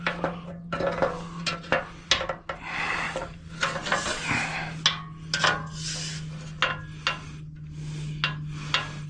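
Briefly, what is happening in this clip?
Metal roof-rack hardware and parts clinking, rattling and scraping in short irregular bursts as they are handled and fitted by hand, over a low steady hum.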